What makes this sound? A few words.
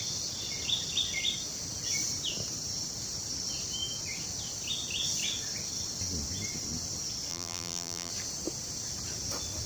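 insects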